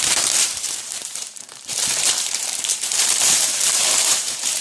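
Clear plastic bag crinkling as it is handled and pulled open and its contents slid out, with a short lull about a second in.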